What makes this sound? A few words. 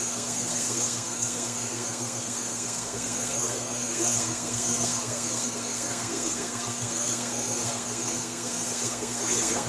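airbrush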